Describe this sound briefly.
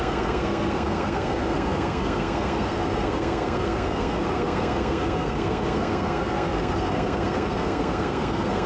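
Osaka Metro 24 series subway train with Hitachi IGBT inverter drive running, heard from inside the car: a steady rumble of wheels on rail with faint motor tones.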